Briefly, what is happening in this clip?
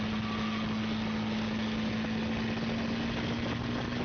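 Stinger dirt-track race car's engine, heard from inside the cockpit at racing speed over a heavy haze of engine and track noise.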